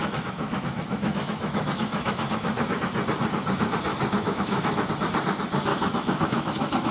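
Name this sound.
steam train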